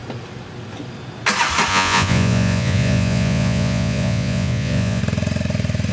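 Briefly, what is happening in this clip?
Side-by-side UTV engine started.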